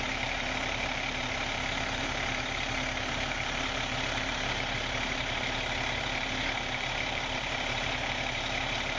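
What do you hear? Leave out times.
A fire engine's Caterpillar C-13 diesel idling in a steady drone, with a steady higher hum over it.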